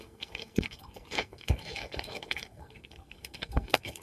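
Plastic courier mailer being handled and cut open with scissors: scattered faint crinkles and clicks, with a couple of stronger knocks near the end.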